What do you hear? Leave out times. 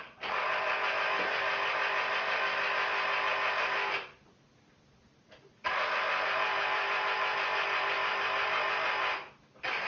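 Small electric citrus juicer's motor whirring as orange halves are pressed onto its reamer, starting and stopping as the fruit is pressed down and lifted.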